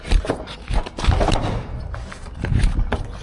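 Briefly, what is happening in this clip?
Metal strap buckles on a curtainsider trailer's side curtain being worked by gloved hands: irregular clacks and knocks, with the heavy tarpaulin curtain rustling and scraping.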